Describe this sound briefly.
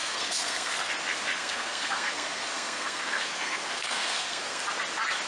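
Ducks quacking now and then, short scattered calls over a steady faint hiss.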